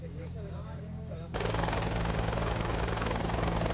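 Helicopter flying close by: a steady low drone of engine and rotor, with a much louder rush of rotor noise coming in suddenly about one and a half seconds in.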